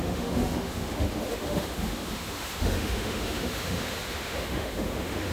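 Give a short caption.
Thunder rolling over steady rain.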